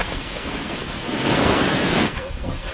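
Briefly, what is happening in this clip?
Foamy surf washing up the sand and over a camera held low at the shoreline, with wind rushing on the microphone.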